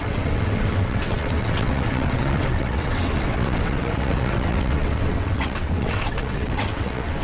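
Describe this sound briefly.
Bus engine and road noise heard from inside the moving bus, a steady low drone.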